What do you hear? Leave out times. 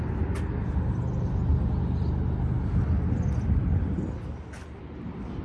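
Steady low rumble of city traffic, with a few faint high chirps.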